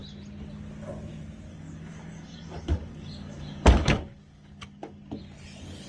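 Rear liftgate of a Chevrolet Suburban being shut: a small knock, then one loud slam about a second later, followed by a few light clicks.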